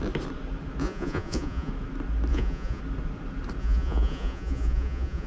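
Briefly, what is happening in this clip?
A clear plastic wind deflector being handled and pressed against a motorcycle's plastic fairing: scattered light taps, clicks and creaks over a faint steady hum.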